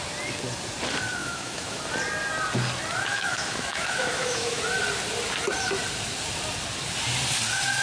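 Spices being stirred in a pot over a wood fire, with a few sharp clicks of the spoon against the pot, while a bird chirps repeatedly in short arched calls. A hiss rises near the end.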